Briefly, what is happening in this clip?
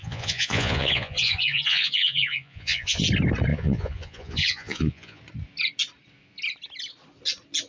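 Budgerigars chirping in many short, scattered calls.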